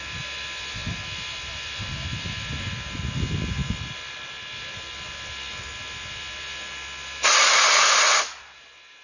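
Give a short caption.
A Soviet L-class steam locomotive standing with a steady steam hiss.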